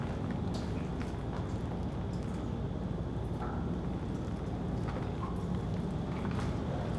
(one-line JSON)
{"title": "Garzweiler, coal mining tipple", "date": "2011-10-03 14:30:00", "description": "Garzweiler, brown coal mining area", "latitude": "51.07", "longitude": "6.55", "altitude": "58", "timezone": "Europe/Berlin"}